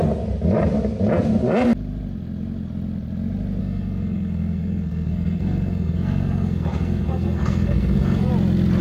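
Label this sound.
motorcycle exhaust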